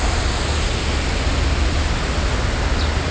Parque de la Ciudadela, Passeig de Picasso, Barcelona, Spain - Parc de la Ciutadella Fountain
Recording of water made during World Listening Day.
18 July 2015, 12:43